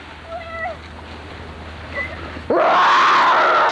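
A child's short, high-pitched calls. About two-thirds of the way in they give way to a loud rush of noise lasting just over a second, which ends in a sharp click as the home-video tape cuts.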